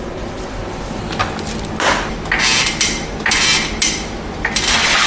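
A sharp clank about one and a half seconds in, then several short scraping rustles, the last as a sheet of cardboard is slid out across a concrete floor from under a tire.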